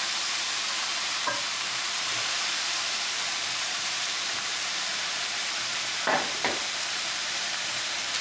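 Venison pieces sizzling in a hot cast-iron skillet, a steady high hiss, while sliced onions are stirred with a wooden spoon in a second pan. Two short knocks come about six and a half seconds in.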